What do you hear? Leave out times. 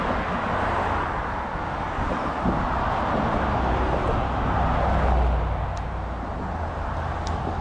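Road traffic going by in a steady stream.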